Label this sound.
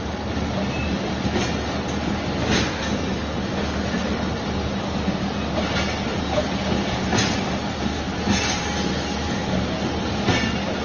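train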